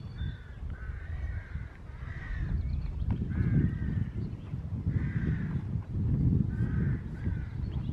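Crows cawing repeatedly, short harsh calls in clusters of two or three, over a low rumble of wind on the microphone.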